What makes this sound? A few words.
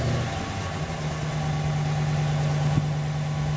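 pickup exhaust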